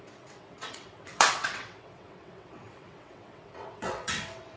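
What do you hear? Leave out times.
A few sharp metallic clanks and knocks come in three clusters.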